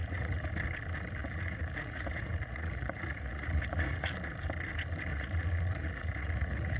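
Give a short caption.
Wind rushing over a bicycle-mounted GoPro camera as the bike speeds downhill on a paved road: a steady, loud rumble with hiss.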